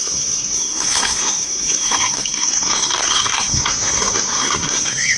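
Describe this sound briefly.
Steady, high-pitched insect buzzing.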